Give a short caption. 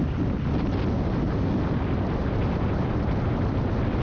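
Wind buffeting the microphone of a camera on a moving motorcycle: a loud, steady rush, with the bike running underneath.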